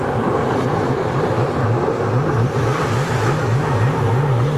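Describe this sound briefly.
Several racing jet ski engines running at speed, their pitch rising and falling as riders throttle on and off through the turns.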